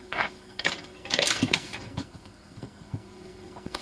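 Scattered light clicks, knocks and small metallic clinks of hardware being handled while antennas are fitted to a control station, with a short busier rattle about one and a half seconds in. A faint steady hum runs underneath.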